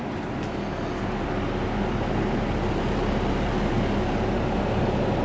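Outdoor unit of an LG dual inverter air conditioner running: a steady whoosh from its DC-motor condenser fan with a low hum, and no compressor noise.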